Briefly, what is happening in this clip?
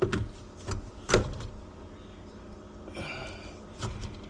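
Scattered clicks and knocks of plastic PVC drain-trap fittings being handled and pushed together in the cramped space under a sink, with a muffled voice in the background.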